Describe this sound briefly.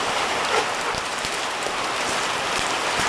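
Steady rain falling on grass and floodwater, an even hiss with scattered sharp ticks of drops.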